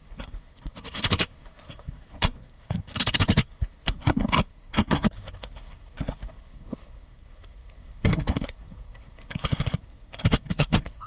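Knocks, clicks and short rattling bursts of hand work on a wall cabinet with a cordless drill. Near the end a man starts whistling a tune.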